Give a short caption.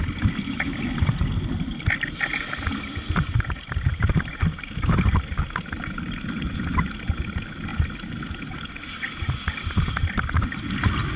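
Underwater sound picked up through an action camera's housing on a dive: a low rumble with frequent knocks and scrapes from handling.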